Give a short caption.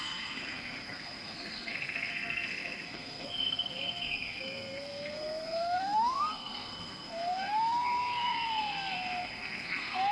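Several birds calling from the trees: a mix of chirps and whistles.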